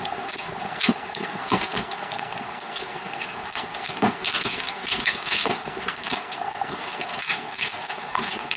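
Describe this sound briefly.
Stiff plastic blister packaging crackling and clicking in irregular bursts as it is pulled apart by hand, along with a paper lid being peeled off a small plastic slime cup.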